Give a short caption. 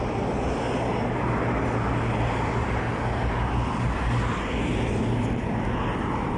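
Steady rush of distant engine and traffic noise.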